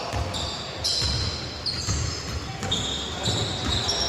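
Basketball game play: a ball thumping on a hardwood court several times with sneakers squeaking sharply on the floor in between.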